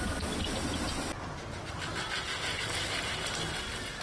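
Hot oil sizzling with scattered pops as curry leaves and onion pakoda bits deep-fry. About a second in the sizzle cuts off, giving way to a quieter hiss with light clicks as crisp fried pakodas are tipped from a metal scoop onto a steel plate.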